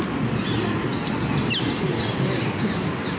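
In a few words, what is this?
bird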